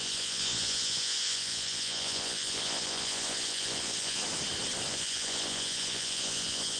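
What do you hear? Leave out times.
F-15C Eagle jet engines running on the ground: a steady high turbine whine with hiss over a low rumble.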